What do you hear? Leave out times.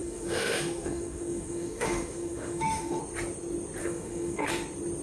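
Someone eating noodles with wooden chopsticks from a ceramic bowl: a series of sharp clicks as the chopsticks knock against the bowl.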